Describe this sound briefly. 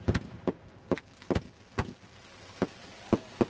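Fireworks finale: a rapid volley of mortar launches and aerial shell bursts, dozens of sharp bangs.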